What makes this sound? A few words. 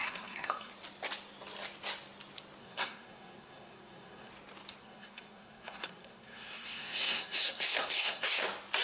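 cordless drill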